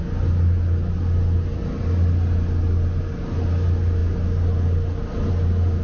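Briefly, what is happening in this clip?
Motor boat underway at speed: its inboard engine drones steadily, with a slight waver in loudness.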